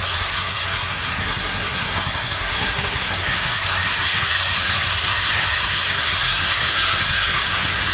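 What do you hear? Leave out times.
Ford 7.3-litre Power Stroke V8 turbo-diesel idling steadily with a low, even rumble.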